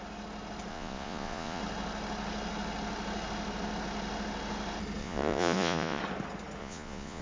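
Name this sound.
gunshot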